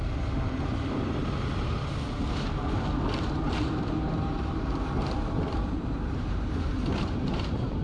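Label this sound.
tram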